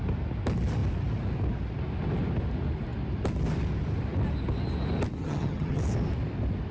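Fireworks going off in a dense barrage: a continuous loud rumble of booms, with sharp cracks standing out about three times.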